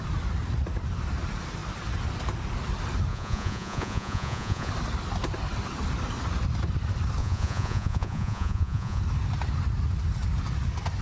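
Wind rumbling heavily on the microphone over a miniature scale Merchant Navy class steam locomotive running towards it with a long train of passenger coaches, with scattered faint clicks.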